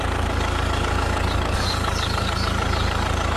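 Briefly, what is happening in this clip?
Tractor engine idling steadily with a knocking beat.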